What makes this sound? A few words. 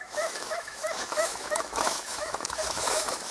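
dog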